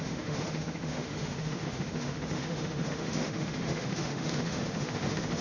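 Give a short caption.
Twin-cylinder Rumely steam traction engine running as it pulls a plow.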